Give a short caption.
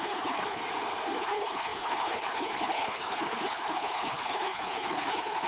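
Whitewater river rapids rushing steadily over rocks, a constant, even roar of water.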